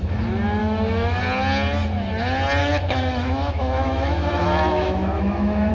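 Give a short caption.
Autocross race car engines accelerating hard around the circuit, their pitch repeatedly rising and dropping back through gear changes, over a steady low rumble.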